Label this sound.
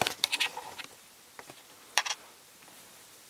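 handling noise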